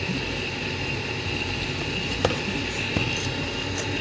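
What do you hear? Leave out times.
3D printer running mid-print.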